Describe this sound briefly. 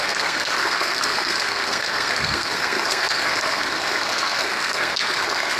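Steady rain hiss in a rocky desert canyon, with scattered sharp drop ticks, mixed with a small creek running over rock.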